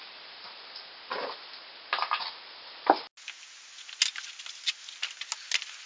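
A hiker scrambling up through granite boulders: faint scuffs of boots and hands on rock with a few sharp knocks, then a denser run of quick clicks and scrapes in the second half.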